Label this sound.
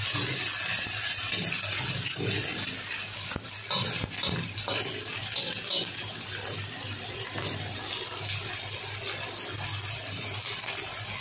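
frying food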